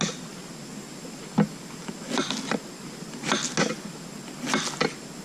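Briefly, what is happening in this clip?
Kitchen knife slicing through a zucchini.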